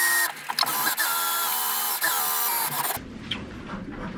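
Cordless drill running with a whining motor as it bores into the bow thruster tunnel tube. The whine dips briefly under half a second in, then runs on with shifting pitch and stops about two-thirds of the way through. A few quieter mechanical clicks follow.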